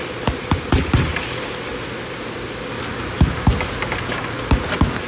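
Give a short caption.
Punches landing on a hanging Everlast heavy bag.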